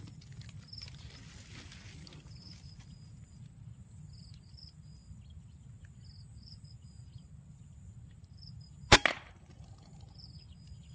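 A single air rifle shot, a sharp crack about nine seconds in, followed at once by a smaller second crack. Behind it run a steady high buzz of insects and short, repeated high chirps.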